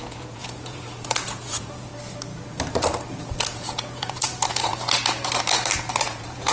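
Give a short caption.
Scissors snipping through a foil pouch with a few sharp clicks.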